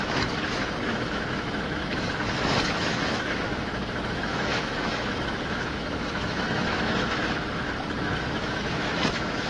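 Steady noise of a boat at sea, wind and water washing over the running hull, with three light knocks.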